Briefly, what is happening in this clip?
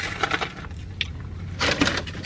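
Paper takeout bag rustling and crinkling as food is pulled out of it, with many irregular crackles. A low hum runs underneath for stretches.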